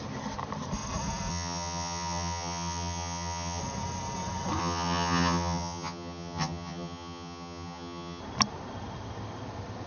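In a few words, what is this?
camera motor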